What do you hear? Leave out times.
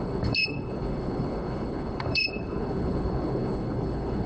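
Touchscreen control panel of an IPL/E-light SHR machine beeping at each stylus tap.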